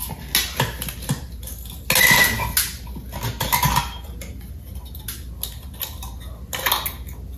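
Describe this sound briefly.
A few scattered knocks and clicks.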